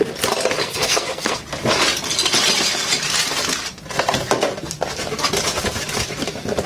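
A cardboard toy box and small hard plastic Playmobil parts being handled. Continuous rustling and scraping, dense with small clicks and clatters.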